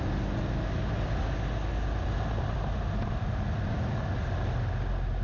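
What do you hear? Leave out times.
2015 Harley-Davidson Dyna Low Rider's Twin Cam 103 V-twin running at track speed. The engine note rises and falls as the rider works the throttle through the corners, with steady wind noise on the bike-mounted microphone.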